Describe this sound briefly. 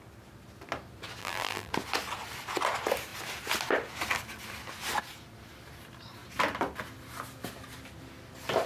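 Handling noise from unpacking a portable Bluetooth speaker on a wooden floor: scattered knocks and taps as the speaker and other things are set down and moved.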